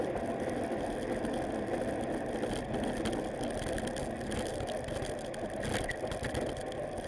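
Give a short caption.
Loud, steady wind buffeting on the microphone and tyre rumble from a bicycle rolling over cracked, patched asphalt.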